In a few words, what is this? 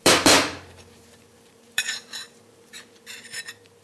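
file brush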